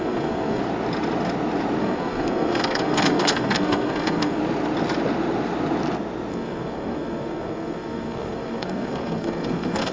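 Steady road and engine noise of a moving car heard from inside the cabin, with a brief cluster of rattling clicks about two and a half seconds in; the upper hiss eases a little past the middle.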